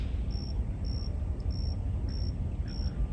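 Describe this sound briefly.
Outdoor ambience: low wind rumble on the microphone.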